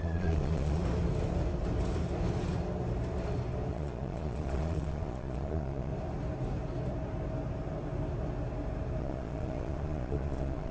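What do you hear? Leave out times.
Scania L94UB city bus on the move, heard from inside the passenger saloon.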